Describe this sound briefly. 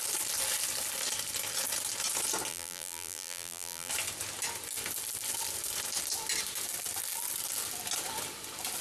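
Egg omelette batter sizzling and crackling in hot oil in a kadai, with a spatula scraping and tapping against the pan now and then.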